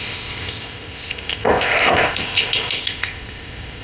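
A wooden end-grain cutting board being set down on a wooden workbench: two dull knocks about a second and a half and two seconds in, then a quick run of about eight light clicks lasting about a second.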